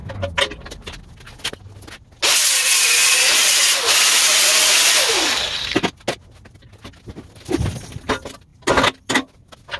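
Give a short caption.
Knocks and clanks of a heavy steel smoker firebox being rigged with a lifting strap and hoisted.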